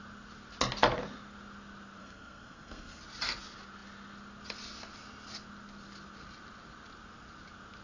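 Hard plastic model-kit parts being handled: a quick cluster of knocks and clatter about a second in, then a few lighter clicks and taps. A faint steady hum runs underneath.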